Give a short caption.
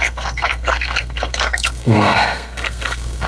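Close-miked chewing of a large spicy braised abalone held in one mouthful: steady, irregular wet smacks and clicks of the firm, chewy flesh.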